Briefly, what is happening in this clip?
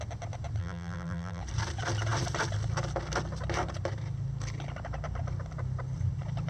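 Lavender Old English Game bantam chickens in a nest: soft clucks and bursts of rustling and crackling in the dry straw and twigs.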